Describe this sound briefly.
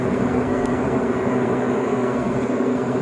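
JCB tracked excavator's diesel engine running steadily as it digs and loads, a constant hum with a few faint ticks.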